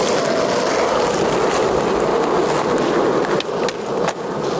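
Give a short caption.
Skateboard wheels rolling over rough asphalt with a steady grinding rumble, broken several times by sharp clacks of the board hitting the ground.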